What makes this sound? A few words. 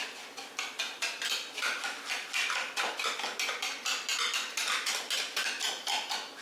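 stirring bowl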